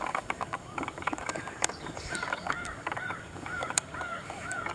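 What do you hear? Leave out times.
Birds calling.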